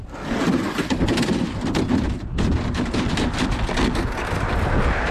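Plastic sled sliding and scraping down a snowbank, with many sharp, irregular crunches of snow underfoot and a steady low rumble underneath.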